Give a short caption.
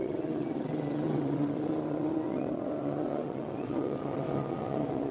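Harley-Davidson motorcycle engine running steadily, its pitch wavering slightly up and down.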